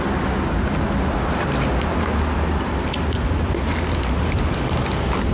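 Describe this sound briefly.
Small cardboard condom box being handled: scattered light clicks and crackles.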